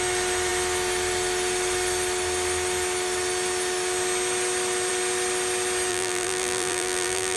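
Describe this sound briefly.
Dremel rotary tool with a sanding drum grinding down a small bolt spun in a cordless drill's chuck, both motors running together: a steady high whine over a grinding hiss.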